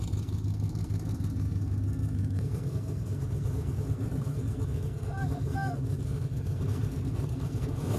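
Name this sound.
car engine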